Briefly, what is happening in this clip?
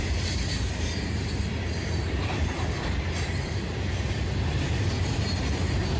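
Freight train's rock hopper cars rolling past: a steady, loud rumble of steel wheels on the rails.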